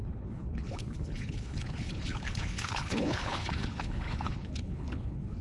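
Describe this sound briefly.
A Finnish Lapphund dog splashing through shallow river water.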